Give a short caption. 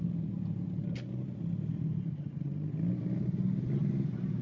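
Mitsubishi Lancer Evolution turbocharged four-cylinder engines running at low revs as the cars pull away over grass one after another, the engine note wavering up and down.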